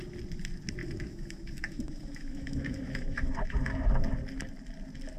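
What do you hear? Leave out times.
Underwater sound picked up by a camera on a speargun during a freedive: a low murky rumble dotted with scattered crackling clicks.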